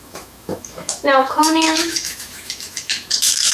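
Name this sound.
dice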